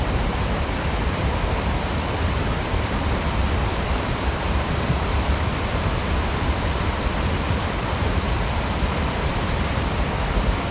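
Steady, even rushing noise with a deep rumble underneath, holding level throughout. It begins abruptly and cuts off quickly at the end.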